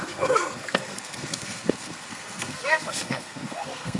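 Short bits of people's voices calling out, near the start and again about three seconds in, over wind noise on the microphone.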